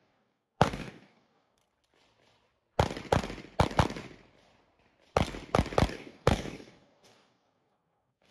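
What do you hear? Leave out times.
Pistol shots fired in fast strings of two to four.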